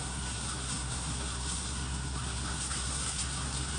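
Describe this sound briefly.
Peanut threshing machine running steadily as harvested vines are fed through it: a low, even drone with a constant rushing hiss.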